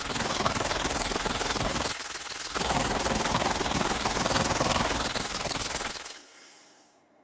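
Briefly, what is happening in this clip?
Angle grinder with a diamond disc cutting through a ceramic tile.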